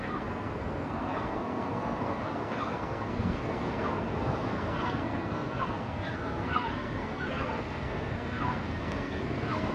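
Herring gulls calling: many short, falling calls, one or two a second, over a steady rush of wind and surf.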